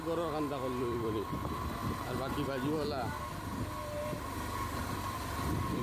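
A steady, high-pitched whine held for about five seconds over a low rumble, with a man speaking briefly at the start and again in the middle.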